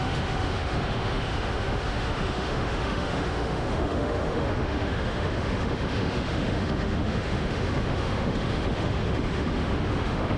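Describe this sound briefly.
Go-kart engine running hard at racing speed, heard from the kart's own onboard camera, its pitch rising and falling with throttle through the corners, under a heavy rush of wind on the microphone.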